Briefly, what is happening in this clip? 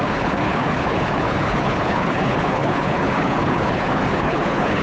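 Heavy rain falling steadily: a loud, even hiss.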